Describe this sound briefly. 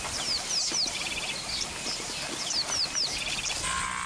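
African bush ambience full of many short, high, falling bird chirps.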